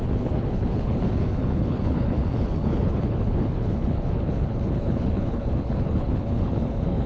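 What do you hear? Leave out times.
Heavy wind buffeting on a helmet-mounted microphone at road speed, with the 2013 Triumph Tiger 800's three-cylinder engine faintly underneath, its pitch rising slowly as the bike pulls.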